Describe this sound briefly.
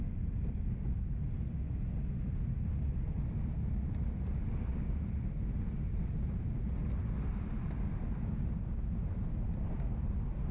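DN iceboat sailing at speed: a loud steady rumble of wind buffeting the microphone and the runners travelling over the ice.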